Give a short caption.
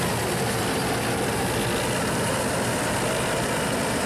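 Tractor-mounted combine harvester running steadily while harvesting wheat: a loud, even mechanical drone of the engine and threshing machinery.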